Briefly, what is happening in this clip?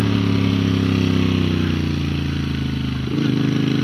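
Moto Guzzi V7's air-cooled transverse V-twin pulling hard through the gears, heard onboard over wind rush.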